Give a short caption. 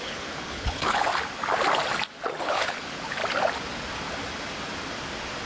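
Steady rush of flowing water.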